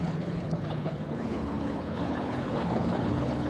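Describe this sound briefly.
Outboard-powered center-console boats running past at speed.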